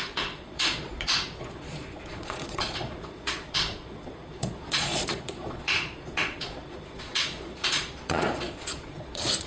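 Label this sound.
carburetor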